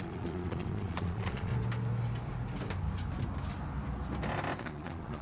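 A steady low hum runs under the whole stretch, fading a little after the first half, with scattered clicks and knocks as a house door with a brass knob is opened and someone walks in.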